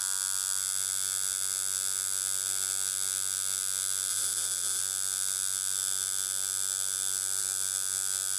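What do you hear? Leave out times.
Deki Irons Sensei Rat Style rotary tattoo machine running steadily at 6 volts with a 9 magnum needle, packing black into practice skin: an even electric hum.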